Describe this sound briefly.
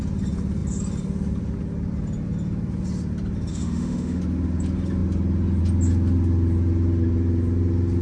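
Blue Bird Wanderlodge's Detroit Diesel 8V92TA, a two-stroke turbocharged V8 diesel, running under way, heard inside the bus cab.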